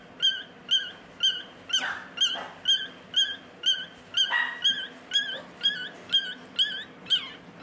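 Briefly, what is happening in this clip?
Newborn Shih Tzu puppy crying.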